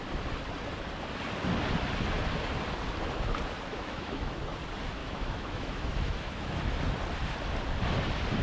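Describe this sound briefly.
Wind blasting the microphone over water rushing and splashing past a Hobie catamaran's hulls as it sails. The noise swells and eases in uneven surges.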